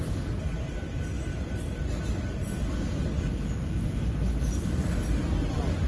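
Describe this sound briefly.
Kansas City Southern de México freight train of autorack cars rolling past close by: a steady, loud, low rumble of wheels on rail.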